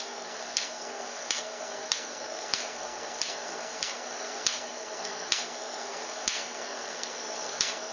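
Sharp snapping electrical sparks from a Van de Graaff generator discharging between its charged dome and the tap water inside a plastic bottle on top of it. The snaps come about one and a half times a second over the steady whir of the running generator.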